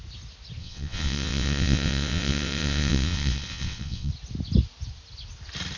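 Brush cutter fitted with a cement-mixing wheel, run up to high speed for about three seconds as it churns wet cement and gravel, then easing back to a low rumble. A single sharp thump comes near the middle.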